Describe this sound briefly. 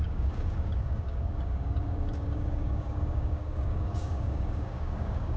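Semi truck's diesel engine and road noise heard from inside the cab while driving.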